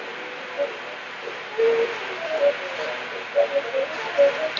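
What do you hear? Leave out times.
A wet lapidary grinding machine running steadily, a low even noise with scattered short, faint pitched squeaks or hoots.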